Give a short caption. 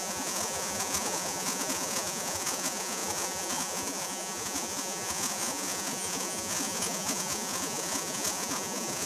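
Water pouring over a small concrete erosion-control dam and rushing down a rocky mountain stream: a steady, even rush of water.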